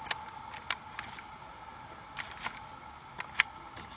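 Camera handling noise: a few sharp, irregular clicks over a faint steady hum while the camera is reframed and zoomed out.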